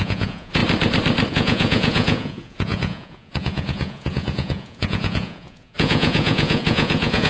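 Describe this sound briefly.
Airsoft rifles firing on full auto.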